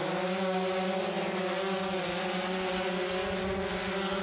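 DJI Phantom 4 quadcopter's four propellers and brushless motors whirring close by in a low hover, a loud, steady hum that drops slightly in pitch just after the start.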